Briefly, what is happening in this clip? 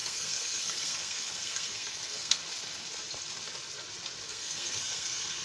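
Vegetable pakora batter deep-frying in hot oil in an iron karahi.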